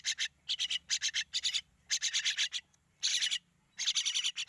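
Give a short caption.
Two young crested mynas calling over and over in short, rapid bursts as they feed.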